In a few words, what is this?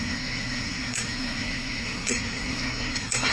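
click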